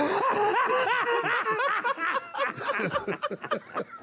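A man laughing hard, a fast run of high-pitched laughs that tails off near the end.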